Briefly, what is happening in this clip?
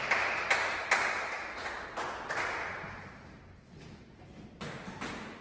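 Sharp taps and clicks echoing in a large hall between table tennis points.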